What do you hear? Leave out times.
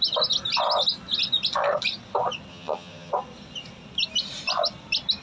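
A mother hen clucking to her newly hatched chicks over their constant high peeping.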